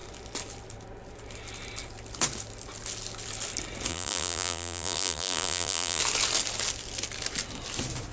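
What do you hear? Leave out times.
Plastic packaging crinkling and rustling as trading cards are unwrapped and handled, with a few sharp clicks.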